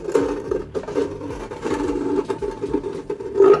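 Scrapes and clicks of a battery box and its cables being handled and shifted into place, with a sharp knock near the end.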